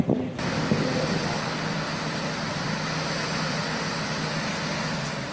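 Caterpillar excavator's diesel engine running steadily under wind noise on the microphone. It comes in abruptly about half a second in, after a few sharp knocks.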